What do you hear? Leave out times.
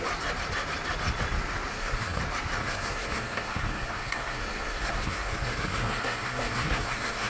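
Hand file rasping back and forth over the edge of a small sand-cast metal piece, fettling the rough casting in quick repeated strokes, over a low background rumble.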